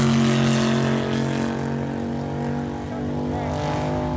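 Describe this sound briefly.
Drag car's engine at full throttle down the strip.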